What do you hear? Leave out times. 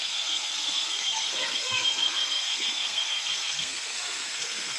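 A high-pitched, rapidly pulsing insect trill over a steady high hiss of insect noise.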